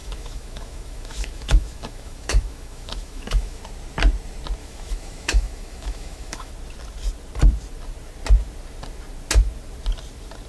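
2016 Panini Select football cards being flicked through one by one from a hand-held stack: a series of light clicks and snaps of the card stock, irregular and about one a second.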